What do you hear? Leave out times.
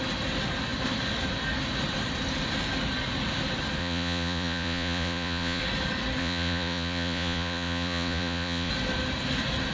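An empty Union Pacific coal train's cars rolling steadily past over the rails, a loud continuous rumble and rattle of wheels on track. Steady high-pitched tones run through it.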